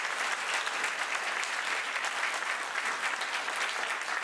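Audience applauding steadily: many hands clapping in a large hall.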